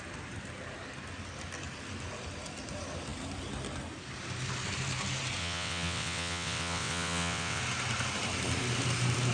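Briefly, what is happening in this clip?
O gauge model trains running on track.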